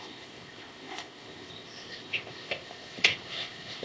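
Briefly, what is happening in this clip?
Steel gears and synchro parts of a Tata 407 GB-20 gearbox main shaft clinking and clanking against each other and the shaft as they are handled and slid on by hand.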